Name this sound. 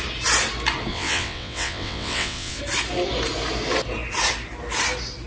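dog brush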